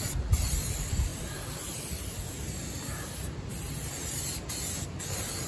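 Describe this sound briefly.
Aerosol spray paint can hissing in long passes, with several short breaks between strokes.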